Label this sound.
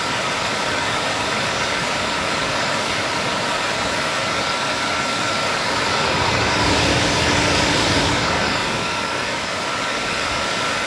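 excavator engine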